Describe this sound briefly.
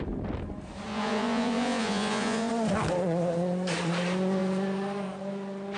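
World Rally cars' 1.6-litre turbocharged four-cylinder engines at full throttle, their note rising and dropping through quick gear changes, with a few sharp cracks; several separate passes follow one another.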